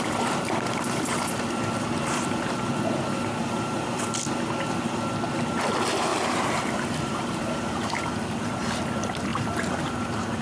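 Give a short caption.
Pool water splashing and sloshing as dogs swim and wade through it, over a steady faint hum.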